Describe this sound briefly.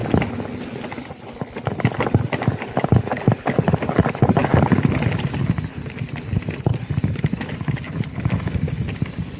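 Specialized Turbo Levo e-mountain bike rolling fast down a dirt trail.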